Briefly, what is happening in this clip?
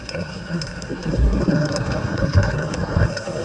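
Water gurgling and bubbling, heard muffled through a camera underwater on a scuba dive.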